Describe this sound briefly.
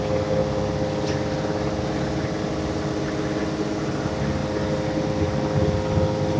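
A steady mechanical hum of several held tones over a rough low rumble.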